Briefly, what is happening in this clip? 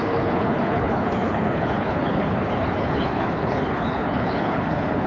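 Steady outdoor background noise, an even rushing hum with no rhythm, with a few faint high chirps over it.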